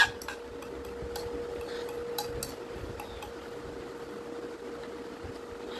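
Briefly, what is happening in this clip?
Metal fork clicking and scraping against a plastic bowl in scattered, irregular clinks as the last noodles are gathered up.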